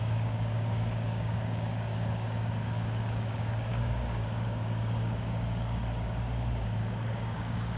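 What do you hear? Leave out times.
CAT 302.7D mini excavator's diesel engine running steadily, its tone shifting slightly a few times.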